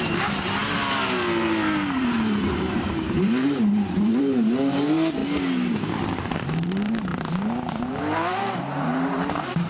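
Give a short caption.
Rally cars passing at speed on a tarmac stage, their engines revving up and dropping again and again through gear changes and lifts off the throttle.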